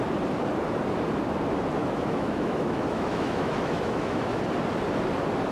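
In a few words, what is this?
wind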